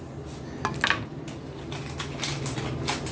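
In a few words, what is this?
plastic handling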